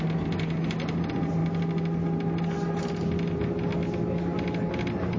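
Electric tram running, heard from inside the car: a steady low hum with continual clicking and rattling from the wheels on the rails and the car body.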